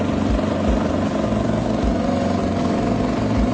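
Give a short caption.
Engine of a narrow wooden longtail boat running steadily under way, a constant unbroken drone.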